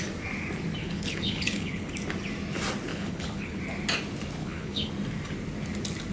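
People eating rice and chicken with their hands: wet chewing and lip-smacking clicks, with fingers working the food on ceramic plates, scattered irregularly over a steady low hum.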